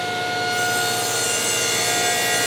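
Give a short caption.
Table saw running and cutting through a long, thick wooden board: a steady motor whine under the dense noise of the blade in the wood.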